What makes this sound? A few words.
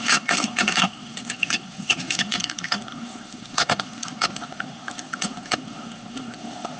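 plastic housing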